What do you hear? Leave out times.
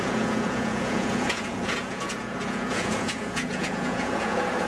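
Engine of a tree baler running steadily, with a few short clicks and rattles as fir trees are pushed through the baler's ring.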